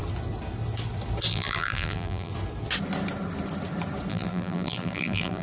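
Two eggs being cracked against a mixing bowl: a few light taps and clicks of shell, and the raw eggs dropping wetly into the bowl.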